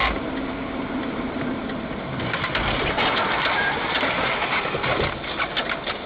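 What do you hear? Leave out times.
A steady rush of road noise inside a moving car.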